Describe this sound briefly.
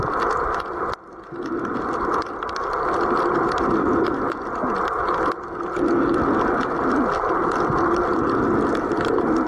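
Underwater water noise picked up by a camera held below the surface.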